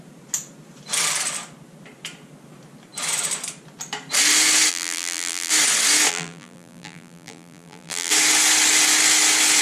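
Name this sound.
power drill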